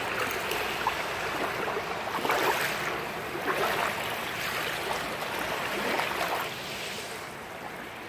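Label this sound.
ambient noise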